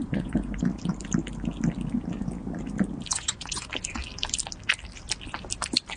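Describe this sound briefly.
Kittens eating raw salmon and minced meat from a plate: rapid close-up chewing and smacking clicks.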